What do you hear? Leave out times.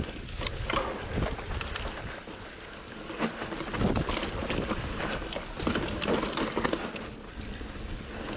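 Enduro motorcycle ridden along a rough trail: wind buffeting on the microphone over the running engine, with frequent knocks and clatter from the bumpy ground.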